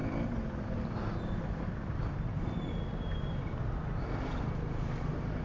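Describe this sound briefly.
A motor vehicle engine running steadily under a dense low rumble.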